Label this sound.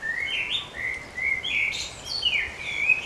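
bird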